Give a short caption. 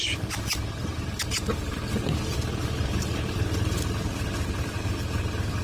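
Young puppies giving short whimpers and yips, with a brief high wavering whine early on, among sharp clicks and knocks, over a low steady hum.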